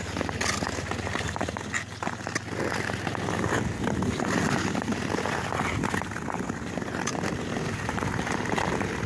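Ice skate blades scraping and clicking on rough frozen-lake ice, with many scattered sharp clicks and crunches over a low steady hiss.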